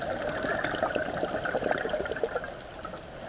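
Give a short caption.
Scuba regulator breathing heard underwater.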